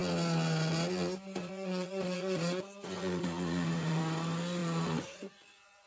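Makita cordless oscillating multi-tool running and cutting at a kayak's Smart Track rudder-control rail to get it off. It buzzes steadily, its pitch sags as the blade bites, it dips briefly twice, and it stops about five seconds in.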